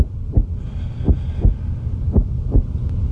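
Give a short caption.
A slow heartbeat.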